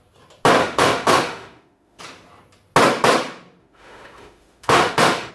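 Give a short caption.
Hammer tapping the rear sprocket's metal locking tabs flat: sharp metallic taps with a short ring, in quick groups of two or three, about ten in all.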